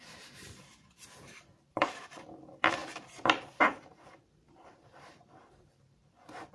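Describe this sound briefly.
Cardboard trading cards handled on a tabletop.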